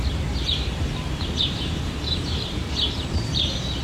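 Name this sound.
bird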